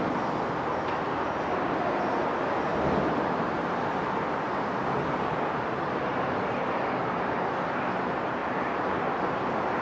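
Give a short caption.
Steady rushing background noise of a covered tennis hall.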